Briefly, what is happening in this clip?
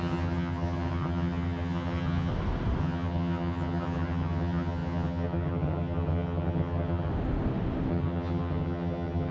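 Downtown street ambience: a steady rumble of passing traffic.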